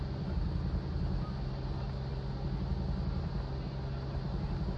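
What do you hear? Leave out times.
Car engine running steadily with road and wind noise, heard from inside the cabin while driving.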